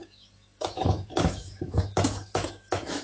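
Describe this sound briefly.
Hand whisk stirring thick cake batter in a plastic bowl, making quick irregular light taps and clicks against the bowl.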